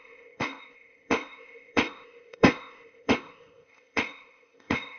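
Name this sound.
thuds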